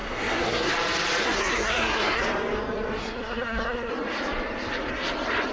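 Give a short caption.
Hybl H16 kerosene turbine of a scale RC Viper Jet in flight.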